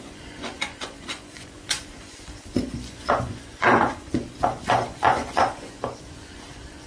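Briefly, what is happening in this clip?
Wooden rolling pin knocking and rolling on a wooden tabletop while modelling dough is rolled out and handled: irregular sharp knocks and clatters, some in quick clusters, with light rubbing between them.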